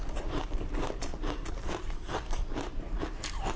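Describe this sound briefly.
A person biting into and chewing hard frozen ice, close to a clip-on microphone: a dense, continuous crunching and crackling of ice breaking between the teeth.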